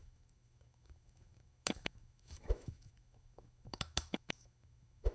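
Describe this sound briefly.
Small steel watchmaker's tools clicking and tapping against a Rolex 3035 movement and its steel case as the winding stem is worked free and drawn out.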